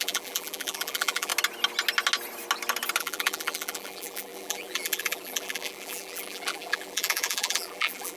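A small hammer tapping rapidly on a wood-carving chisel as it cuts into a wooden panel, in short runs of quick light strikes; the loudest runs come near the end. A faint steady hum lies underneath.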